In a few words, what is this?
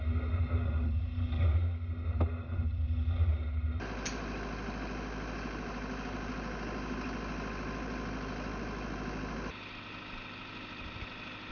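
drill rig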